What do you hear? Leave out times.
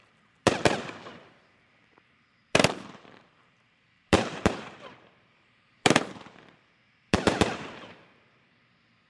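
"Three Sheets to the Wind" consumer fireworks cake firing.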